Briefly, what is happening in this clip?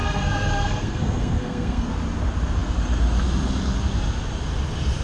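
Steady low rumble of street noise and the Onewheel rolling over a concrete sidewalk.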